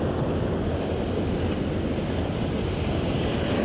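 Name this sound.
ocean surf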